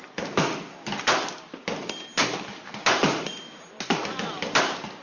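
Gunfire along a shooting range's firing line: about ten sharp shots at irregular intervals, each with a brief echo, from more than one shooter.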